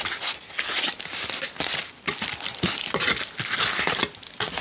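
Plastic packaging crinkling and rustling in irregular bursts of short crackles as a hand handles bagged playing-card decks in a cardboard mailing box.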